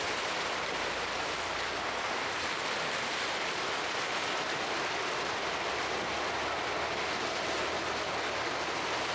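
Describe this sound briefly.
Sea surf washing over and breaking against large rocks on a stony shore: a continuous rush of water that swells with each breaking wave.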